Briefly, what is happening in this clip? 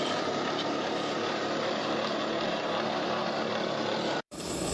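Steady industrial noise of steel being ground or cut with sparks flying.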